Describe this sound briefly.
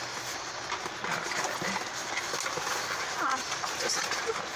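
A cardboard gift box being handled and opened: rustling with a few sharp clicks and taps as the flaps and lid are worked, over a steady hiss of rain on the car.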